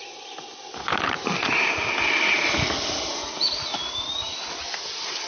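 Beef sizzling in a frying pan on a small camp stove, a steady hiss, with a short loud rustle about a second in and a single whistled bird call, rising then falling, about halfway through.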